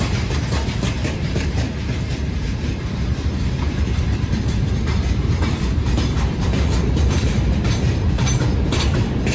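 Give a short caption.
Freight train of open-top gondola wagons rolling past close by: a loud, steady rumble of steel wheels on rail with a rapid, continuous clickety-clack of knocks as the wheelsets pass over the rail joints.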